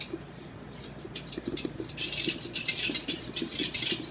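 Hand scraping and stirring inside a stainless steel mixing bowl with sugar in it. A few scattered clicks give way, about halfway through, to a rapid, scratchy rubbing against the metal.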